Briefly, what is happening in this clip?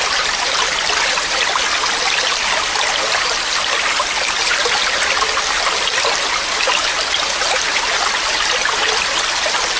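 River water flowing steadily, a continuous babble with fine trickles and small splashes.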